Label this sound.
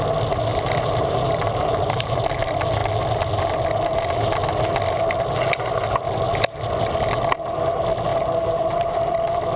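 tyre noise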